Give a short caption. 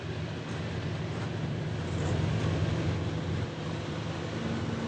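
Loaded coal train of hopper cars rolling past on the rails.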